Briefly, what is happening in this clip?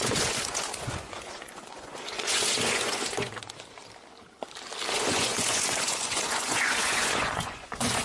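Eggs cracking and crunching under a car tyre as it rolls over trays of them.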